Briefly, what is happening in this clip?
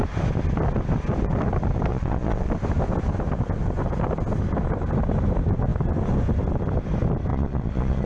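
Wind buffeting the microphone in a moving car, a gusty rumble over the steady road and engine noise of the vehicle driving along.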